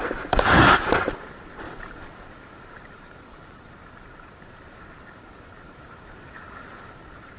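Towed inflatable tube bouncing over the water: a short burst of rushing and splashing with two sharp knocks about half a second in, then only a faint steady hiss.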